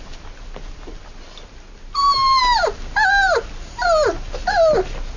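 Three-week-old Doberman puppy crying: four high whining cries about a second in from the halfway point, the first the longest, each dropping in pitch at its end, then a few smaller, lower yelps near the end.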